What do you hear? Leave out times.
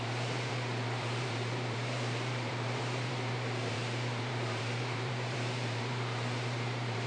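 Kayak paddling ergometer's flywheel whirring steadily under continuous strokes.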